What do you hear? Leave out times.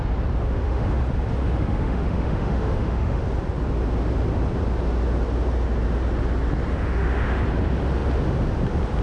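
A car driving along a winding road, heard from a camera on the bonnet: a steady low rumble of engine and tyres with wind rushing over the microphone.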